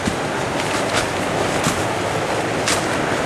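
Footsteps on dry leaf litter: a few faint crackling steps about a second apart over a steady rushing background noise.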